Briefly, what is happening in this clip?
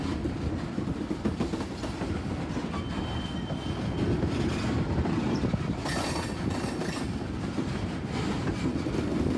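Loaded freight cars rolling slowly past.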